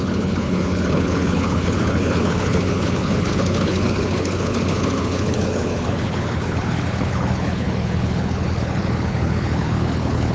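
Farmtrac tractor's diesel engine running steadily under load, driving a tractor-drawn straw reaper, with the dense rush of the reaper chopping and blowing straw mixed in.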